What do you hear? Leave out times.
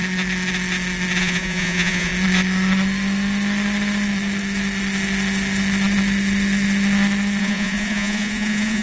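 Motorcycle engine heard from on the bike while riding, its pitch rising and falling with the throttle.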